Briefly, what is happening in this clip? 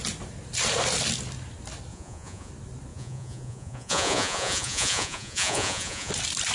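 Bucket of pool-winterizing chemical mixed with water being poured into the pool, splashing and sloshing on the surface in uneven surges.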